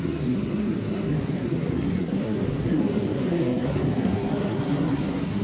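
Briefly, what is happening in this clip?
Wind buffeting the microphone over the sea and surf, a loud steady low rushing noise that swells and eases slightly.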